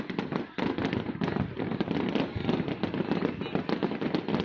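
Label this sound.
fireworks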